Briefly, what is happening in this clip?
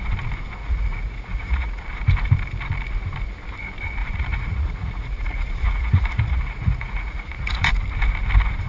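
Mountain bike riding down a rocky singletrack: tyres rolling over loose stones and the bike rattling, with irregular knocks and clicks as it hits rocks, over a low rumble of wind on the camera microphone.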